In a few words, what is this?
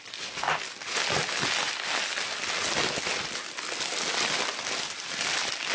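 bubble wrap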